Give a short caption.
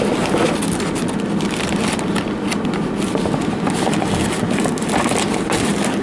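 Plastic protective sleeve and paper sheets crinkling and rustling as they are handled, with scattered small crackles.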